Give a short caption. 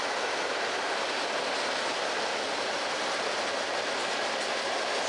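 Freight train of tank cars, boxcars and covered hoppers rolling past.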